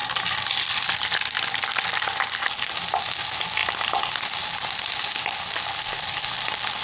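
Lake trout fillets searing skin-side down in hot butter over high heat: a steady sizzle with many small pops and crackles.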